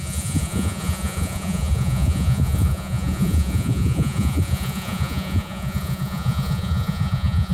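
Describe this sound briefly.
Zenair CH-300 light aircraft's piston engine and propeller running at taxi power as the plane rolls past and away, heard as a low, uneven drone.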